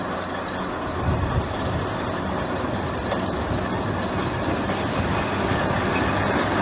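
Fowler steam traction engine, built up as a high-speed road engine, running along the road and coming closer, growing steadily louder, with a couple of sharp knocks about one and a half seconds in.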